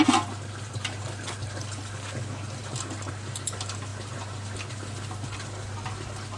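Plastic multi-pin wiring connectors of an e-bike motor controller being handled and pushed together: a scattering of small clicks, loudest right at the start, over a steady hiss and low hum.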